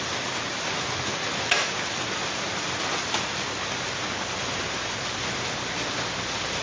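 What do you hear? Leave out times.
Rain falling steadily, an even hiss.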